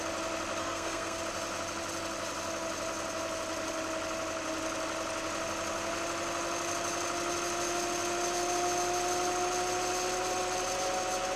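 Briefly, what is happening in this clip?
Case 885XL tractor's diesel engine running steadily while the tractor drives along the road, heard close to the exhaust stack.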